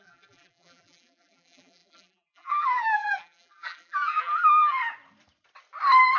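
Asian elephant calf calling: three loud, wavering squeals of about a second each, starting about two and a half seconds in, which the keeper puts down to hunger. Faint hen clucking comes before them.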